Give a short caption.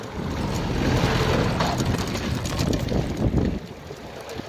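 Wind rushing over the microphone of a bicycle-mounted camera as the bike rolls along a dirt and gravel road.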